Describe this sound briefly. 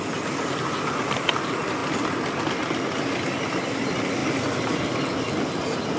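Tri-ang model trains running past on the track.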